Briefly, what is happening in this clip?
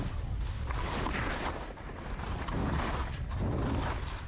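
Wind buffeting the microphone of a moving skier's camera.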